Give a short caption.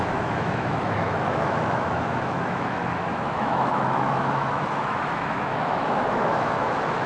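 Distant jet engines of a small twin-engine jet landing and rolling out, a steady broad rush that swells and eases.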